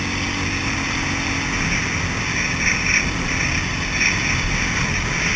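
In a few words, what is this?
ATV engine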